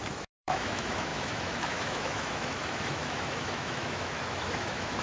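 Fast-flowing floodwater in a swollen creek running high after heavy rain: a steady rushing hiss of moving water. The sound drops out completely for a moment about half a second in, then comes back a little louder.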